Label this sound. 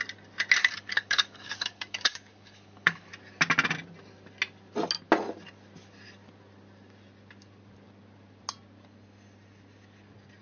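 oil lamp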